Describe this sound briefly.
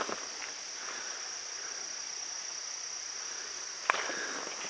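A steady, high-pitched drone of insects such as crickets, with a few scattered footsteps crunching on a gravel road.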